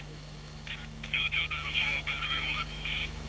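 A faint, tinny voice comes over a military field radio, thin like a telephone line, starting about half a second in. A steady low hum runs under it.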